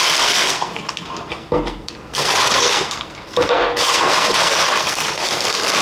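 Thin plastic carrier bag crinkling and rustling loudly as it is pulled open and off a takeout container, in bursts with two short lulls.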